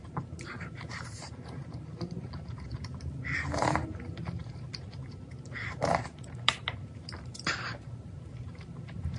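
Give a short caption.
Close-miked eating sounds: broth sipped and slurped from a small bowl, mouth-close chewing with many fine wet clicks, and a few louder slurps and sips at intervals.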